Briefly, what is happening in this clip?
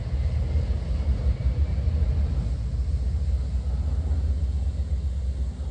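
Catamaran ferry's engines running hard as it manoeuvres off its berth: a loud, steady deep rumble with churning propeller wash.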